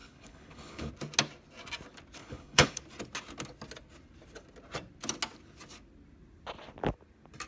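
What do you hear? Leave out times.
Irregular clicks, knocks and light clatter of hands handling and taking apart a laser printer's plastic casing, with several louder clusters of rattling spread through.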